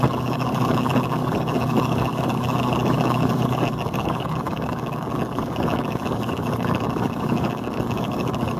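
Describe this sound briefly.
Motorcycle engine running at a steady cruising speed, heard from on board with wind and road noise.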